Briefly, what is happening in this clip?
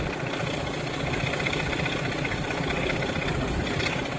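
A Class 26 diesel locomotive's Sulzer six-cylinder engine running steadily at the head of a moving train, heard from an open window of a carriage behind it, mixed with the steady rolling and rush of the train.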